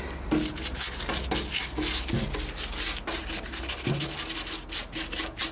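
A stiff paintbrush scrubbing rust converter onto a rusty metal fuel tank: quick, repeated scratchy strokes of bristles on rough metal, several a second, as the converter is worked into the rust.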